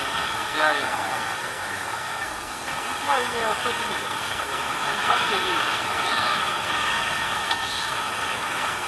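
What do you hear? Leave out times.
Steady rush of air over the camera of a tandem paraglider in flight, swelling and easing in strength.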